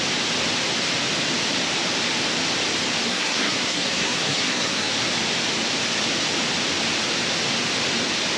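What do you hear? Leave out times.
An 82-foot waterfall plunging into a rock-walled pool.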